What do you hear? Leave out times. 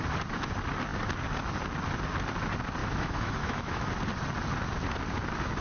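Steady wind rush on the microphone of a moving Honda Splendor NXG 100 cc motorcycle, with the bike's small single-cylinder four-stroke engine running at a steady cruise beneath it.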